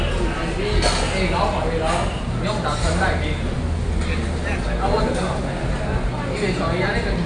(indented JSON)
{
  "title": "萬華夜市, Wanhua District, Taipei City - in the restaurant",
  "date": "2012-12-03 19:05:00",
  "latitude": "25.04",
  "longitude": "121.50",
  "altitude": "15",
  "timezone": "Asia/Taipei"
}